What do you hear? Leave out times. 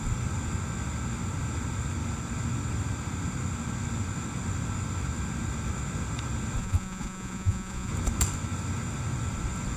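Steady, loud machine-like hum and hiss, heaviest in the low end.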